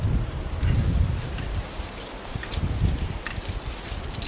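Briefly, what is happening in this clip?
Wind buffeting the microphone in gusts, with light metallic clinks of climbing hardware (cams and carabiners) on a harness during a rappel.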